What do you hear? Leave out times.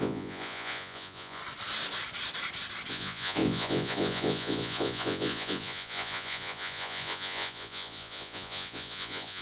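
A cloth rubs and wipes over the faces of a new brake disc to clean off its oily lacquer coating, with a few knocks as the disc is handled.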